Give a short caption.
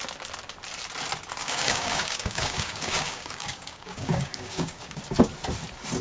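Cardboard packaging and a plastic bag rustling and crinkling as a battery in plastic-wrapped foam is pulled out of its shipping box.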